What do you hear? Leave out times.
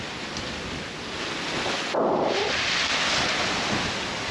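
Wind and sea noise aboard a sailboat under way: a steady rush of wind over the microphone and water churning past the hull.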